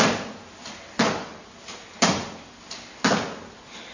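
Sneakers landing on a hardwood floor during jumping split squats: four landings about a second apart, each sharp and dying away quickly in the room.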